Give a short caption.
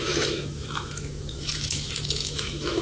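Crispy fried chicken crust crackling and crunching as a piece is torn apart by hand: faint, irregular crackles.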